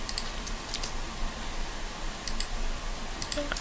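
A few faint, scattered clicks of computer keystrokes and mouse buttons while text is being edited. There are a few in the first second and a small cluster around two and a half to three seconds in.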